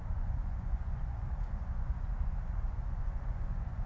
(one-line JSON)
{"title": "Moorlinse, Berlin Buch - near the pond, ambience", "date": "2020-12-23 15:19:00", "description": "15:19 Moorlinse, Berlin Buch", "latitude": "52.64", "longitude": "13.49", "altitude": "50", "timezone": "Europe/Berlin"}